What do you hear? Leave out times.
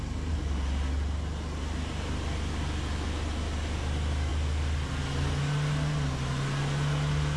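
A motor vehicle's engine running while driving.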